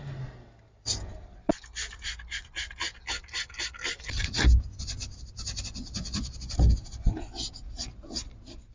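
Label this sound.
scrubbing brush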